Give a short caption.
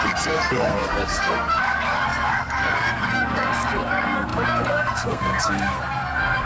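A large flock of Canada geese honking overhead, many calls overlapping without a break.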